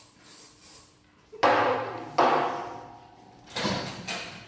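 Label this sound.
hairspray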